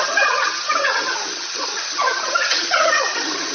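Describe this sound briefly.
Steady high hiss, like compressed air escaping, from a pneumatic aerosol can crimping machine.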